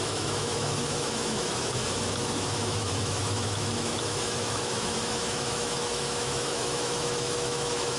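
Steady electrical hum with a faint buzzing tone and hiss, unchanging throughout, with no distinct clicks or events.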